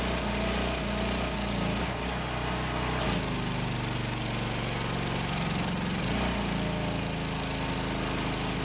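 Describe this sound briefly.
Firewood processor running steadily as its hydraulic ram drives a log through the splitting wedge, the wood cracking and splintering as it splits.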